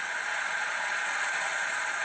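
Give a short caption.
Steady hiss of steam escaping through the lid valve of a Moulinex Cook4me electric pressure cooker as it preheats toward high pressure.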